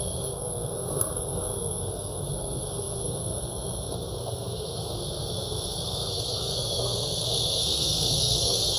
Recorded inside the metal piping of a cattle guard onto a Marantz PMD661 with a pair of DPA 4060s.
TX, USA